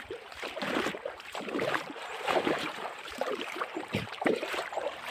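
Irregular splashing and sloshing of water in a shallow, muddy river.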